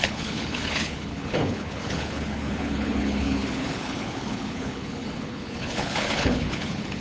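Heavy machinery demolishing a house: an engine running steadily, with several sharp cracks and crunches of breaking material, the loudest near the end.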